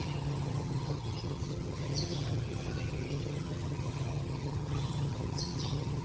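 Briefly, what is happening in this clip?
Diesel engine of a standing train idling, a steady low hum, with short bird chirps scattered over it.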